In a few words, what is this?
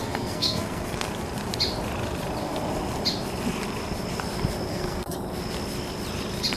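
cat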